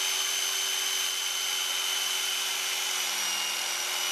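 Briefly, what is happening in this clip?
Porter-Cable orbital jigsaw running at full speed and cutting a curve through a clamped wooden board.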